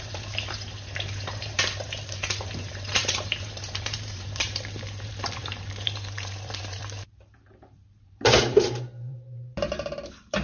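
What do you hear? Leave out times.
Food sizzling in a hot frying pan.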